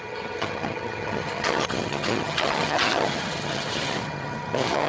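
Metal trays of squid scraping and clattering as they are slid into a ship's blast-freezer racks, over a steady machinery hum with a few held tones.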